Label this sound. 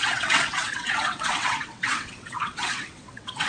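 draining water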